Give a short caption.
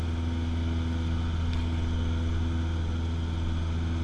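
Cessna 172SP's four-cylinder Lycoming engine and propeller running steadily at climb power just after takeoff, heard from inside the cabin as a loud, even drone.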